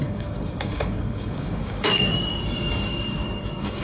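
A metal cream horn mould clinks against the metal baking tray as the sugared pastry cone is set down. It gives one sharp metallic ring about two seconds in that fades over nearly two seconds, after a couple of faint ticks.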